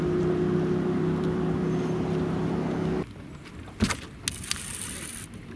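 A steady, low-pitched motor hum that cuts off suddenly about three seconds in. After it come a few short, sharp swishes and clicks with a brief high whir, the sounds of fishing rods being cast.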